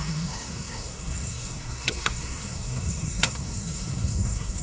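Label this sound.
insects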